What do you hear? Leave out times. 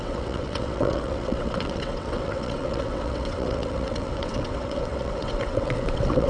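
Muffled underwater ambience picked up by an underwater camera.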